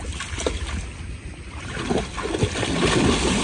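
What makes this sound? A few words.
dog splashing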